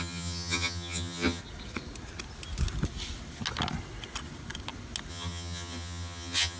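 Scattered light clicks and taps of a Flirc aluminium Raspberry Pi case and its black plastic base being handled and pulled apart, the sharpest about a second before the end.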